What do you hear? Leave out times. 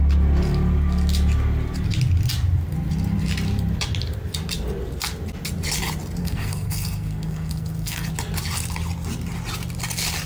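Gold foil wrapper being peeled and torn off a cone-shaped candy on a stick, with irregular crinkling and crackling throughout.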